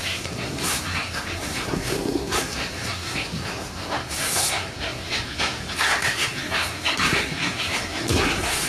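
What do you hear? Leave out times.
French bulldog puppies play-fighting.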